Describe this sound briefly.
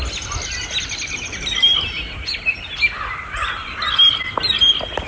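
Several small wild birds chirping and singing, with overlapping short high calls and brief trills, over a low steady rumble.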